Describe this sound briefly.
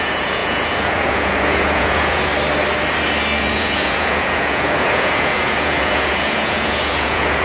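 Industrial finger-joint line running: electric motors, chain conveyors and woodworking cutters make a loud, steady machine noise with a constant low hum.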